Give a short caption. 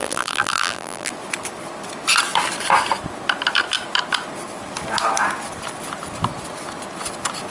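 Hands handling a TP-Link USB Wi-Fi adapter and its USB cable, plugging the cable into the adapter's small plastic housing: scattered small plastic clicks, taps and rustles that come in clusters, over a steady faint hiss.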